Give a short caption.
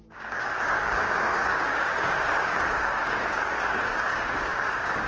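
Audience applauding.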